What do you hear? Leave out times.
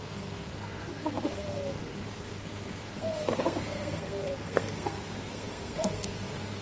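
Albino Barbary dove (white, red-eyed puter) cooing.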